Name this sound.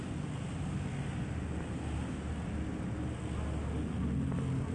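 car engine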